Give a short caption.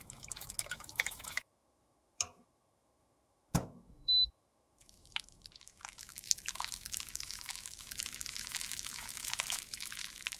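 Close-up handling sounds: a run of separate sharp clicks and taps.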